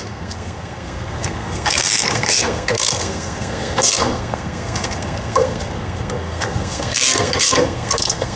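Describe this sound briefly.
Socket ratchet clicking in bursts as it runs nuts down onto the studs of a trailer disc-brake caliper mounting bracket.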